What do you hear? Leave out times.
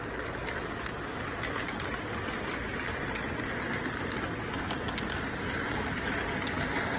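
Model train with double-stacked container cars rolling past on its track.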